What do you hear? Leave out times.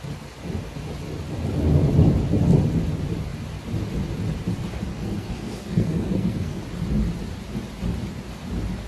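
Thunder rolling.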